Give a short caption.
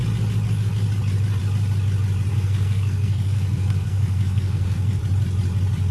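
Cold start of a 1973 Chevy Nova running open headers, with no mufflers.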